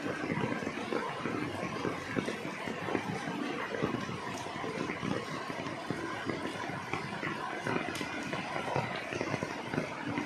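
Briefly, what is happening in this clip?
Steady rain falling on large golden pothos leaves and the surroundings: a constant hiss of rainfall dotted with many small drop ticks.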